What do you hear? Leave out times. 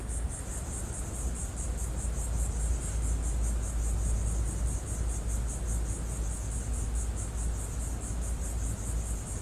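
Insects chirping.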